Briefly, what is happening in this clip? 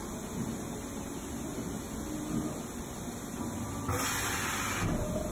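Haas VF7/50 vertical machining center running.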